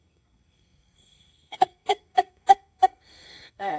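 A boy giggling: starting about halfway in, five short high-pitched bursts about three a second, then a hissing breath and a gliding voiced sound at the end.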